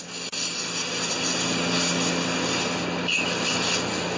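Aerosol solvent sprayed from a can through its red extension straw into the passages of a Tecumseh small-engine carburetor: a steady hiss of spray.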